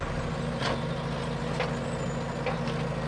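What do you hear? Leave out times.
A heavy machine's engine running steadily.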